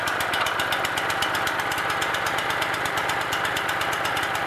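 Honda GX four-stroke single-cylinder engine on a hydraulic log splitter running steadily with an even, fast firing beat, just after being pull-started with the choke still closed.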